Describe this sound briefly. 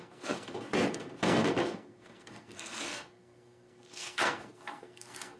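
Wooden fence pickets being handled on a workbench: a string of sharp wooden knocks and clatters as boards are set down and shifted.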